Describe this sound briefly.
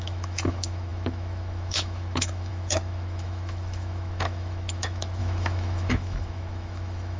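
Scattered light clicks and crinkles of gloved hands handling a plastic adhesive stencil against a wine glass, over a steady low hum.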